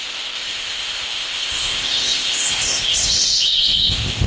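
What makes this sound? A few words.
bird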